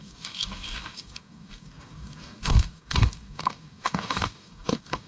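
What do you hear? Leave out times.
Kitchen knife slicing lemongrass stalks and garlic on a round wooden chopping block, in bursts of quick cutting strokes.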